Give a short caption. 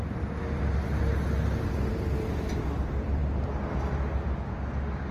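Steady noise of multi-lane highway traffic.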